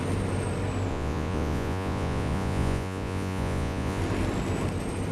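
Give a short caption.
Optare Versa single-deck diesel bus heard from inside the saloon while under way.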